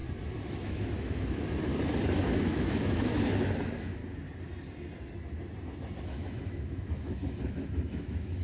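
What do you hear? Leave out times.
Double-stack intermodal well cars of a Norfolk Southern freight train rolling past.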